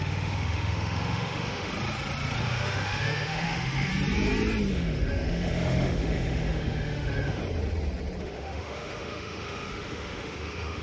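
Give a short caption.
Kawasaki Ninja 300's parallel-twin engine under way, its revs climbing in several pulls through the gears.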